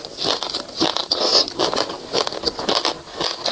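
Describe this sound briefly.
Close-miked crunching and chewing of passion fruit seeds.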